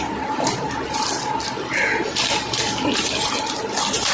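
Plastic snack wrapper crinkling as it is handled, a string of short crackles that is loudest near the end.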